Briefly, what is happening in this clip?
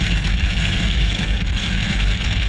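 Motorcycle riding at road speed: wind rushing over the camera mixed with a low rumble from the engine and tyres.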